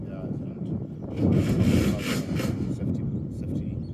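Wind buffeting a phone's microphone in gusts, loudest for about a second and a half in the middle.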